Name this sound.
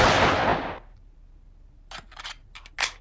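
gunfire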